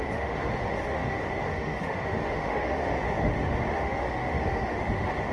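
Indian Railways train running along the track, heard from aboard a coach: a steady rumble of wheels on rails with a thin, steady high tone over it.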